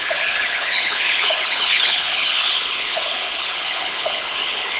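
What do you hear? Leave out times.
Forest birds calling.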